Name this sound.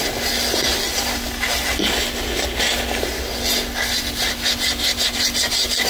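tissue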